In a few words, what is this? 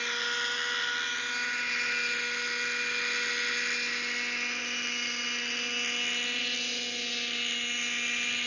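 RC helicopter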